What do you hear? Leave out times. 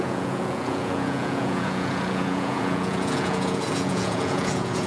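Helicopter circling overhead: a steady engine and rotor drone.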